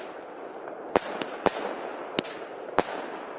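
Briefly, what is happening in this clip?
Baby Fighter 49-shot compact firework cake firing.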